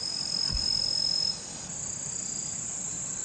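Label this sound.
cricket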